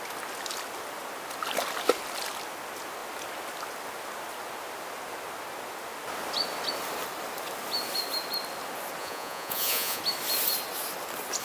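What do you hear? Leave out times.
Steady rush of a small forest stream running over stones.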